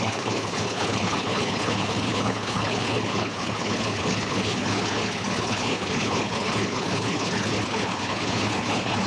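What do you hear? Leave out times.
NASCAR race truck's V8 engine idling steadily, a constant low hum under loud engine noise.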